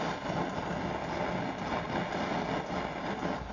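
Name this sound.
gas torch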